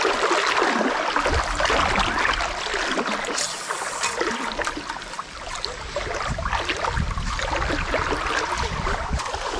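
Shallow river water trickling and lapping around a small boat, with scattered small knocks and rustles.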